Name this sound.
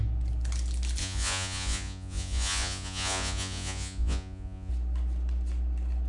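plastic wrapper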